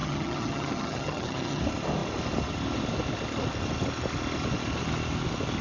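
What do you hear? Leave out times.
Off-road vehicle engine running steadily while driving along a rough dirt farm track, with many small knocks and jolts from the bumps.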